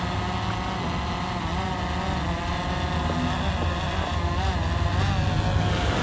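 Small camera drone's electric motors and propellers whirring, the pitch wavering up and down as it manoeuvres, over a steady low hum.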